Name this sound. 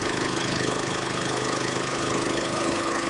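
small engine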